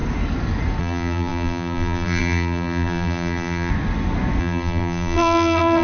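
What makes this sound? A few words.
train horn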